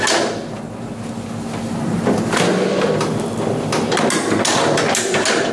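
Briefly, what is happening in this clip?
Scattered rustles, creaks and light knocks of a body and clothing shifting on a padded treatment table during a leg stretch, over a low steady hum.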